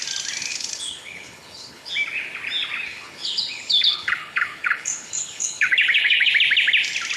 An evening concert of birds on the river Bug. Recorded with Roland R-26.